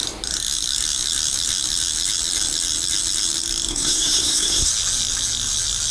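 Fly reel's click-pawl ratcheting in a fast, steady buzz of fine clicks as backing line is cranked onto the spool by hand.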